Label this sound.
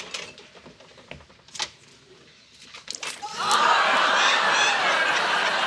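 audience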